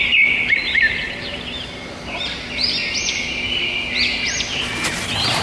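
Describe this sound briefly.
Small birds chirping in quick runs of high notes, again and again, with a few knocks and clatters from household items being moved around a kitchen counter.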